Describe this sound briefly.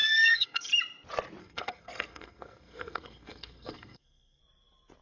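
Eagle calling.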